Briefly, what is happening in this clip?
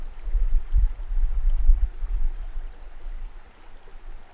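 Creek water as heard by an underwater camera: irregular low rumbling and buffeting from the current against the housing, over a faint steady hiss.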